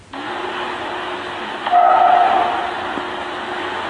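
A cat video playing through a phone's small speaker: a steady hiss comes on just after the start, then about two seconds in a kitten gives one short mew that fades off.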